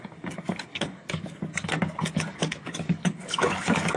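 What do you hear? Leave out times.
Rapid, irregular clicking and light knocking from fishing tackle being worked while fish are brought in, over a low steady hum.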